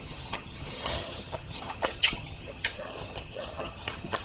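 Close-up mouth sounds of a man chewing devilled chicken and rice, with a series of sharp wet clicks. The loudest click comes a little over two seconds in.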